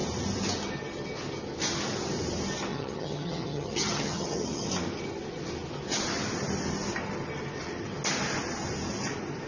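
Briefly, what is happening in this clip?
Facial tissue packaging machine for soft plastic-film packs running.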